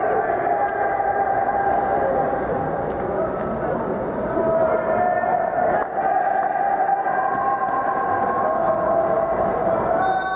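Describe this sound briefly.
Spectators shouting and cheering on a water polo game, many voices overlapping with long held calls.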